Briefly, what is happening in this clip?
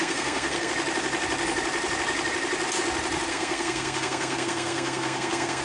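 Electric household sewing machine running steadily at speed, stitching a seam through the fabric with a fast, even needle rhythm.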